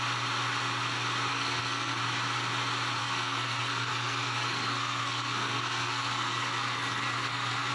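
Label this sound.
heat gun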